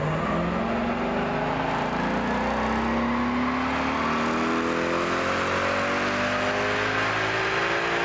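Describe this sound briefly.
Audi RS4 Avant's engine at full throttle on a rolling-road dyno.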